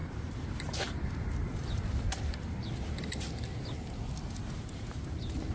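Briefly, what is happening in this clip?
Footsteps of a person and a small dog on a concrete sidewalk.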